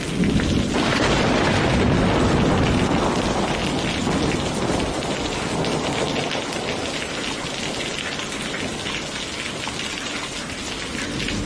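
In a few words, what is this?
thunderstorm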